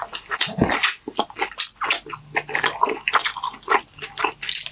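Close-miked chewing of crunchy Dorito nachos: an irregular run of sharp crunches and wet mouth sounds.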